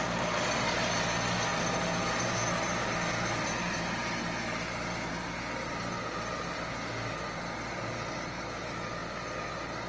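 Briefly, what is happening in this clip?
Preet 7549 tractor's diesel engine running steadily under load as it pulls a mounted mouldboard plough through the soil.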